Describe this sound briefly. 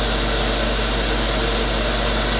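Kotto desktop fume extractor's 120 mm AC axial fan running steadily, drawing soldering smoke through its foam filter: an even rush of air over a low hum.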